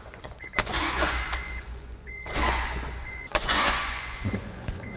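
Starter motor briefly cranking the Acura Integra GS-R's engine in three short bumps of the ignition key, each about a second long, to turn the distributor rotor into position.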